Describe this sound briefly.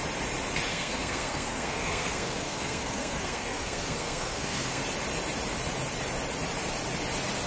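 Steady running noise of a packaged drinking water production line: machinery running with a constant hiss, unchanging and without a rhythm.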